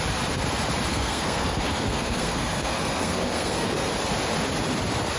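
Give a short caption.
Waterfall pouring over basalt ledges into a plunge pool: a steady, loud rush of falling water.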